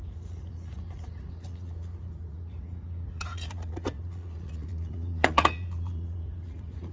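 Small metal char tin being handled and its lid pressed on, with a few light metal clicks around three seconds in and a sharper cluster of metal-on-metal clinks about five seconds in. A steady low hum runs underneath.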